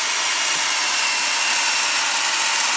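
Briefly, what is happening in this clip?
Small corded electric chainsaw running steadily as its chain cuts into the deadwood of a bonsai trunk, its pitch wavering slightly with the load.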